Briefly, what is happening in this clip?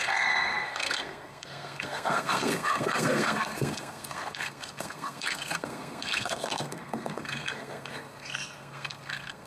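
A person imitating a bonobo's laugh: short pitched hoots and breathy panting in bursts.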